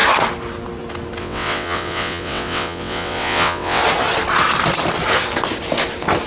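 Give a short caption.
Scissors cutting through self-adhesive vinyl sheet on its paper backing. The sheet rustles and crinkles as it is handled, with several sharp clicks and snaps. A faint steady hum runs underneath.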